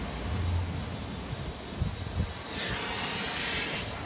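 Oxy-fuel gas torch hissing steadily as it cuts through a car's exhaust pipe to remove the resonator. The hiss grows louder and sharper for about a second and a half near the end.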